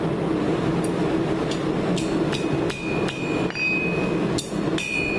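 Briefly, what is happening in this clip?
Hand hammer striking the steel hook over a blacksmith's anvil horn, about a dozen blows in an uneven rhythm, several leaving a high ringing tone. A steady low roar runs underneath.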